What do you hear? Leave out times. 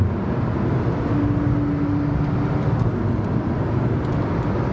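Supercar engines passing at speed on the open road over a constant rumble of road and wind noise.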